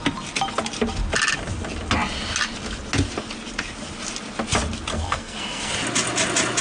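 Scattered clicks and knocks of tools and pipe fittings being handled in a cabinet under a sink, with a low steady hum that starts about five and a half seconds in.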